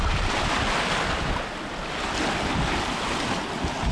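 Wind buffeting the microphone over the rush of waves along a sailboat's hull while under sail. The low wind rumble eases after about a second and a half, leaving the hiss of the water, and comes back near the end.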